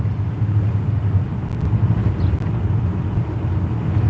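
Car engine idling, a steady low rumble heard from inside the cabin.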